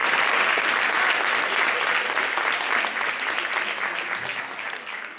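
Large audience applauding, many hands clapping together, slowly fading away toward the end.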